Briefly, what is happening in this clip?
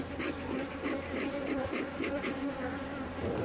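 Honeybees buzzing steadily over an opened hive.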